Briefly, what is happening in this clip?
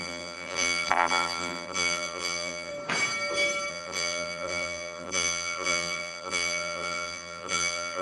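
A church bell tolling steadily, its strokes running together into one continuous ringing. A few sharp knocks sound now and then.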